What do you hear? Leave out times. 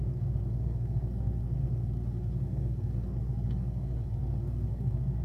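Steady low hum, like a running machine, with a few faint crisp clicks of a tortoise biting into romaine lettuce.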